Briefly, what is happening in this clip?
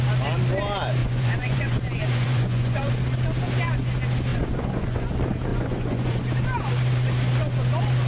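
Pontoon boat's motor running steadily under way, a constant low drone, with wind buffeting the microphone.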